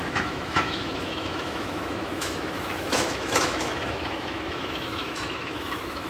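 A train running on railway tracks: a steady low rumble with a few sharp metallic clanks, twice near the start and a cluster around the middle.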